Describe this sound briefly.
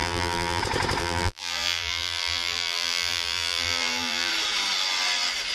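A small stationary engine driving a water pump runs steadily for boring a tube well.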